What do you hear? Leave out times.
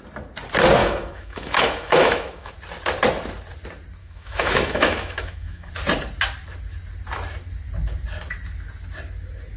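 Pneumatic air hammer chiselling through the spot welds of a rusted rocker panel cover on a Chevy Silverado, to split the old panel off.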